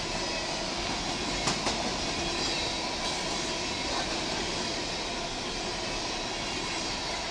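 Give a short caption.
Union Pacific coal train's hopper cars rolling past.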